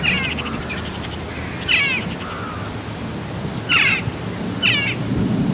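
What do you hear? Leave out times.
Western jackdaws calling.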